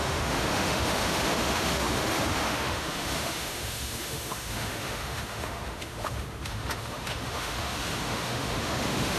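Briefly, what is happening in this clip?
Small ocean waves breaking and washing up a sandy beach, surging louder a few times, with wind buffeting the microphone.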